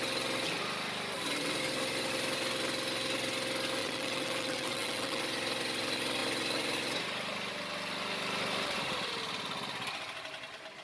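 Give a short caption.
Hydraulic test bench power unit running its pump while a freshly resealed double-acting cylinder is tested.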